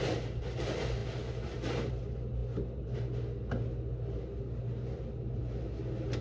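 Scattered light knocks and clicks from handling kitchen things, about half a dozen spread irregularly, over a steady low hum.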